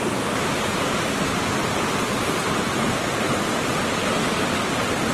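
Shallow stream of water running steadily along an overgrown path.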